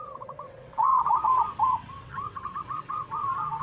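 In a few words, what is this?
zebra dove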